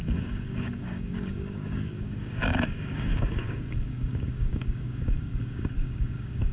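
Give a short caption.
An engine hums steadily at a low pitch, with several sharp knocks over it.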